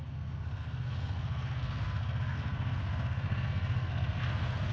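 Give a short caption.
Diesel locomotive hauling a loaded coal train up a grade under power.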